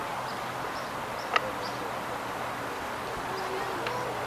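Outdoor ambience: a steady background hiss with faint distant voices near the end and one sharp click about one and a half seconds in.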